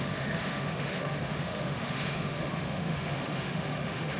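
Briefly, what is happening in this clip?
Aircraft turbine engines running steadily on an airfield apron: a continuous loud rush with a thin high whine.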